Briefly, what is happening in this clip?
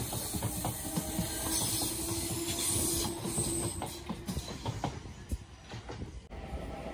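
Class 455 electric multiple unit running past and away, its wheels clattering over the track with a steady motor tone under the knocks, fading out.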